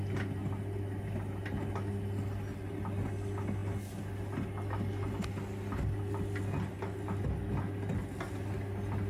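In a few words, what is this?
washing machine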